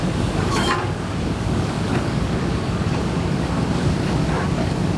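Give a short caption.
Matador ME210LC-1 hydraulic excavator's diesel engine running steadily under load as it digs out a trench.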